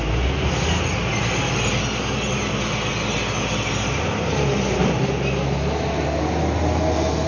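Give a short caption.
Diesel engine of an empty container handler running as the machine pulls away.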